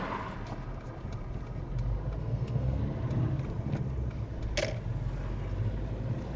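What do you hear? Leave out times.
Other vehicles swishing past a car that is waiting at a junction, heard from inside its cabin.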